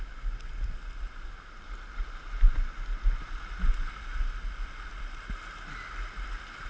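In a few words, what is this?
wind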